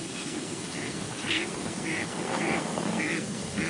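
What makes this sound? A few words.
duck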